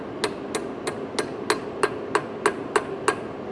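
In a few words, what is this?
hammer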